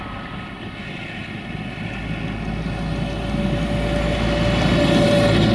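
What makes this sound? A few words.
rail vehicle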